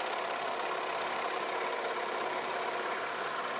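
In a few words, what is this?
scroll saw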